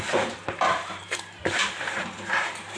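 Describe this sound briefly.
Hands kneading soft yeast dough in a plastic bowl: irregular squelches, slaps and knocks of the sticky dough against the bowl.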